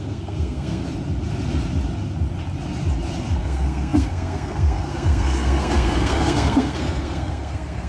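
Heavy tanker truck driving along a dirt road, a steady low engine rumble as it approaches and passes close by.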